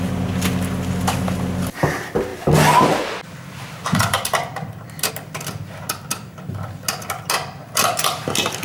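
A key working a small padlock on a box's metal hasp: a run of sharp metallic clicks and rattles through the second half. Before it, a steady low hum, then a loud scraping rush about two and a half seconds in.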